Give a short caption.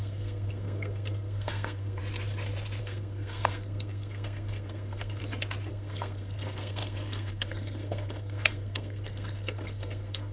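Silicone spatula stirring flour and water into a wet dough in a plastic bowl: soft, irregular scraping and sticky mixing sounds with occasional light clicks of the spatula against the bowl. A steady low hum lies underneath.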